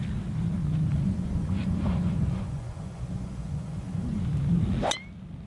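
A driver's clubhead striking a golf ball off the tee: one sharp crack about four and a half seconds in, the loudest moment, over a low wind rumble on the microphone.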